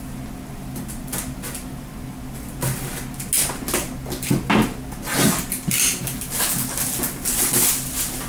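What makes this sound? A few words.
card box handling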